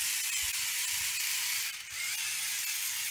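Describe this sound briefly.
Small electric servo motors of a 3D-printed legged robot running as its legs and long neck move.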